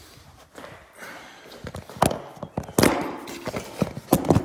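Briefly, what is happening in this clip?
Drywall knife scraping and spreading joint compound over a wall patch in short, irregular strokes.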